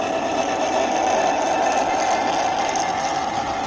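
N-scale model train running on the track: a steady hum of the electric motor and rumble of the wheels on the rails, swelling slightly in the middle.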